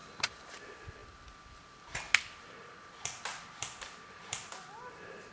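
Scattered airsoft gunfire during a game: about eight sharp cracks, some single and some in quick pairs, the loudest about two seconds in.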